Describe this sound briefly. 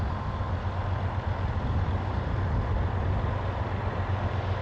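Diesel freight locomotives working under power in the distance, a steady low engine drone.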